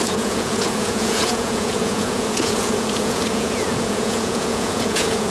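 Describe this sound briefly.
Dense, steady buzzing of a strong honeybee colony, a hum of many bees at once.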